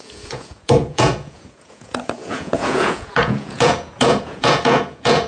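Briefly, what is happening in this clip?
Hammer knocking a wooden dowel into a drilled hole in a timber newel post, driving it through the joint's tenon to pin and pull the joint tight.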